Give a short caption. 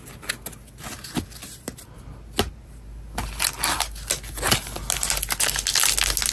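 A trading-card pack wrapper being torn open and crinkled.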